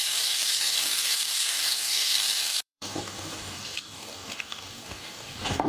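Potato fries deep-frying in hot oil in a wok, a steady loud sizzle that cuts off abruptly about two and a half seconds in. Quieter light knocks and rustling follow, with a louder rustle near the end.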